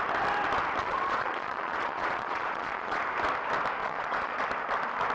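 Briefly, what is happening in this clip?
Audience applauding: many people clapping together, dense and steady throughout.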